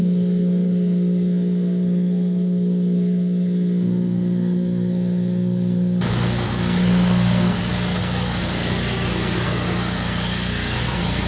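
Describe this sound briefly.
Pressure washer running with a steady drone.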